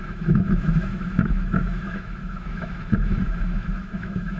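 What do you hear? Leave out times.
Water rushing and splashing along the hulls of a Tramp trimaran sailing at speed, surging in loudness, with wind buffeting the microphone.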